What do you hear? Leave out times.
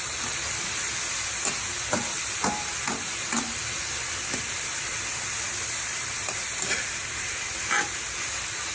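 Diced Spam and kimchi sizzling and frying in a nonstick pan, a steady hiss, while a metal spoon stirs the mix and knocks sharply against the pan about a dozen times at irregular intervals.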